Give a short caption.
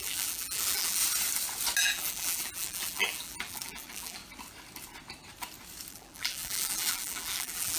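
Close-miked mouth sounds of a person eating braised pork large intestine: wet slurps and sucking as a strip is drawn into the mouth.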